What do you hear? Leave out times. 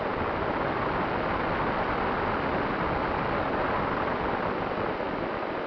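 Airflow rushing past an onboard camera on the electric E-flite T-28 Trojan RC plane in flight, with the faint whine of its electric motor and propeller gliding up and down in pitch.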